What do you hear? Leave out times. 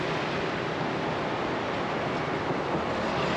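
Steady outdoor noise of road traffic and wind, with surf from the sea underneath, and faint engine hum from passing vehicles.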